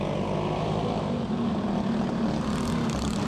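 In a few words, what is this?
go-kart engine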